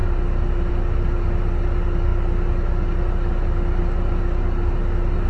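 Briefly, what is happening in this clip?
Inside a double-decker bus: the engine running with a steady low rumble and a constant hum.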